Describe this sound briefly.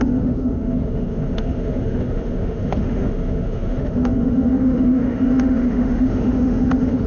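Steady low rumble of wind and tyre noise on a camera riding on a moving bicycle over pavement.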